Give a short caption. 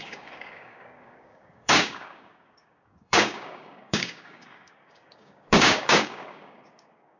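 A Ruger Mark III 22/45 .22LR pistol firing single shots.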